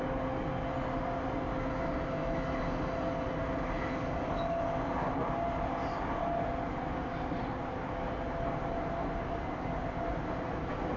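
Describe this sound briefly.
Running sound inside a JR East E231 series 1000 commuter train car at a steady speed: a continuous rumble of wheels on rail under a few level humming tones.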